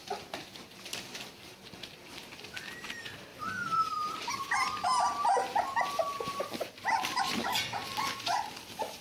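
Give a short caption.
Young border collie puppies, about four weeks old, whining and yipping in many short, high calls while they play together.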